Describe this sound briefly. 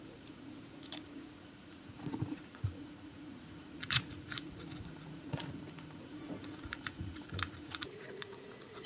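Scattered small clicks and taps of screws, a hex key and 3D-printed plastic parts being handled and fitted together.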